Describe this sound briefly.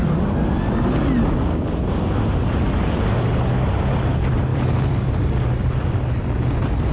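Kawasaki Ultra 300X jet ski's supercharged four-cylinder engine running under way.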